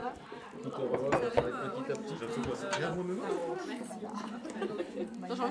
L'Hocaille, Ottignies-Louvain-la-Neuve, Belgique - KAP Le Levant
The workshop is near to the end. People are kneading the bread and everybody is happy. As this is friendly, ambience is very noisy ! After kneading, students will go back home and they will be able to bake it. Persons with down syndrome taught perfectly students.
Ottignies-Louvain-la-Neuve, Belgium, 24 March 2016